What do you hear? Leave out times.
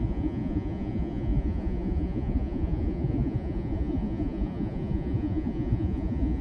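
Steady low roar inside the cabin of an Airbus A321-200 on final approach: engine and rushing-air noise heard from a window seat, with a faint steady whine above it.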